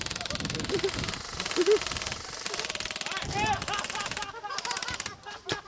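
Airsoft rifles firing full-auto as covering fire, a fast even rattle of shots with shouting over it. The firing breaks off about four seconds in, leaving a few single shots.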